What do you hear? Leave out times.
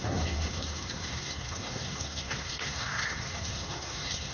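Rainwater running and splashing off a terrace in light rain, a steady wash of water with many small drips. Several short runs of quick repeated calls come through above it.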